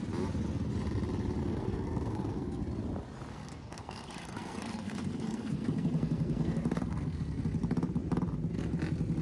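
Small engines of racing ride-on lawn mowers running in the pits. From about five and a half seconds in, one close by runs louder with a steady, evenly pulsing beat.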